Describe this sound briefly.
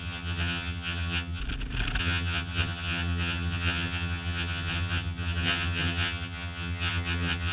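Motorcycle engine running steadily at cruising speed on the open road, with constant wind and road rush over it.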